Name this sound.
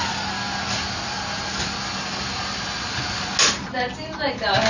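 fan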